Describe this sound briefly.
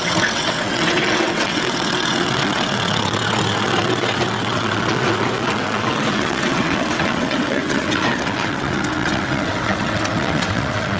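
Kubota M6040SU tractor's diesel engine running steadily under load while ploughing, with frequent light knocks and crackles from the disc plough breaking up dry, stubbly soil.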